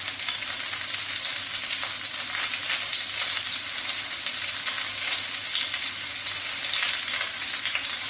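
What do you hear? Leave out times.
Link sausages sizzling steadily in a frying pan, with frequent small crackles and pops of spitting fat.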